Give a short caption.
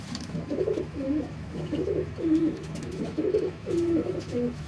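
Domestic pigeons cooing over and over in a small loft cage, low rolling coos from several birds overlapping.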